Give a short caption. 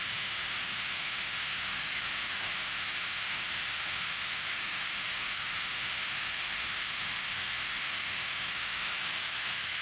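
Pork belly, squash and onion sizzling in a wok.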